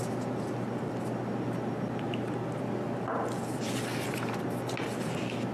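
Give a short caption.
Paper and glue-stick handling at a table.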